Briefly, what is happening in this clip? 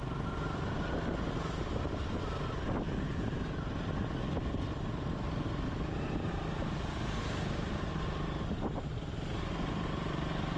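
A motor vehicle's engine running steadily with road noise.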